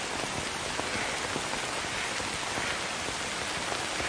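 Steady rain falling, with many single drops striking as small ticks through an even hiss.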